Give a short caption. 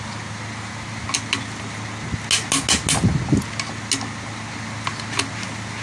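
Ratchet wrench clicking as connecting-rod cap bolts are tightened on a Nissan MR18 engine.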